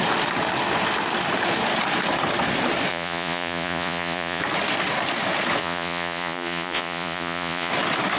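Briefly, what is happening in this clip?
Small hail falling steadily on a wooden deck and plastic play equipment: a dense, even rattle of countless tiny impacts.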